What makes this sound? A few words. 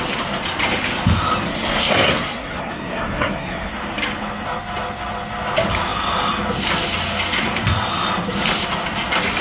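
printer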